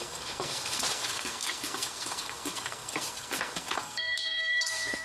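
Footsteps of two people hurrying along a concrete path, one pair in flip-flops, as an uneven run of slaps and knocks. A steady high-pitched tone comes in near the end.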